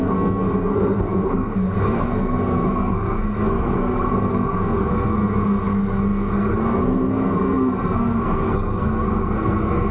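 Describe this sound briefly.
Yamaha WaveRunner personal watercraft running at speed.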